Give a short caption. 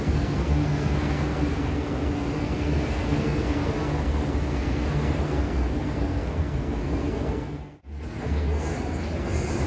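MTR Kwun Tong Line electric metro trains running at a platform, with steady motor hum and low rumble.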